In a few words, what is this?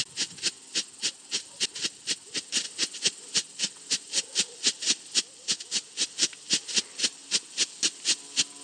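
strobe flare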